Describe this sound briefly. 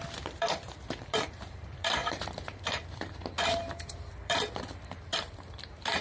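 Pickaxe being swung into wet, stony ground.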